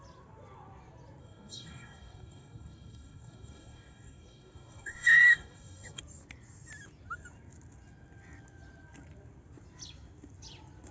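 A puppy gives one short, high yelp about five and a half seconds in, with a few fainter squeaks after it.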